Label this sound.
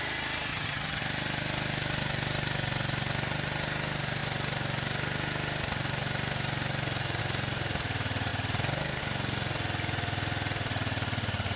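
motorcycle engine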